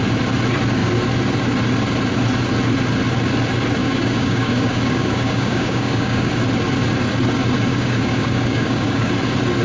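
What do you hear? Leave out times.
A steady low mechanical hum that does not change, with a few faint clicks.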